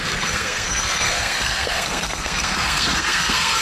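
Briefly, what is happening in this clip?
Electric drivetrain of a radio-controlled rock crawler running faintly as it crawls up a rock face, with a thin steady high tone through it.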